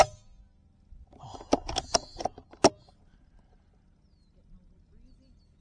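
A PCP air rifle fires once with a sharp crack just after the start, then a quick run of four or five clicks and rattles about one and a half to two and a half seconds in.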